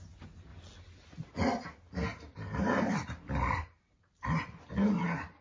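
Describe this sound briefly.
Alaskan malamutes vocalising at each other in play. A quieter low growl comes first.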